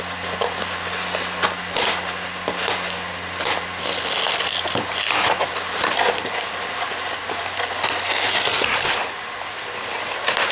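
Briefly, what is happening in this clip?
A dog tearing and chewing cardboard and a paper shipping label. Repeated crinkling, crunching and sharp snaps.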